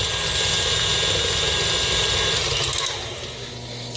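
KitchenAid stand mixer running, its flat beater turning through softened butter, then switched off about three seconds in.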